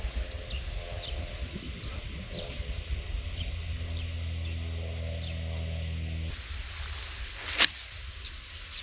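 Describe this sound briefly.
Two golf iron shots off the tee, each a single sharp click of clubface on ball.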